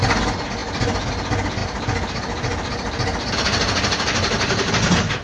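Zetor 6245 tractor's four-cylinder diesel engine running, with a steady low beat, speeding up somewhat about halfway through.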